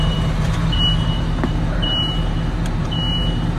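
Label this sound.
backup alarm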